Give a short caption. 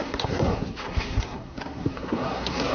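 Scattered clicks, knocks and paper rustling from hands working the paper-roll mechanism of a hand-turned busker organ; no pipes are sounding.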